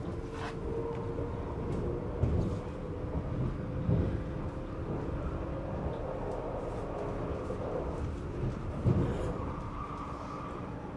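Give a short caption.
Electric commuter train running on the rails, with the traction motors' whine slowly rising in pitch as it gathers speed.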